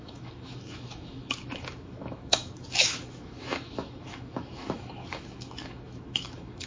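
Close-up crunching and chewing of fried pork skins, a run of irregular sharp crunches, the loudest about three seconds in.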